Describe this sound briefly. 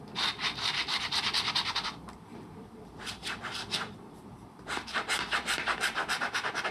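A dip pen's metal nib scratching rapidly back and forth on paper, hatching ink swatches. It comes in about seven bursts of quick strokes, with short pauses between them.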